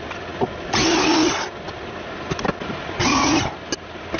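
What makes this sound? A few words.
miter saw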